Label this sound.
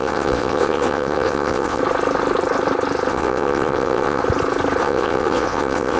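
curry cooking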